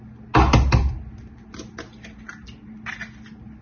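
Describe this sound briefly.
Eggs being cracked one after another into a stainless steel pan.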